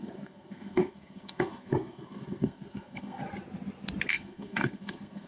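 Irregular sharp clicks and knocks of hands and a tool handling the plastic pump housing and parts inside an opened dishwasher, about eight in all, the loudest about a second and two seconds in.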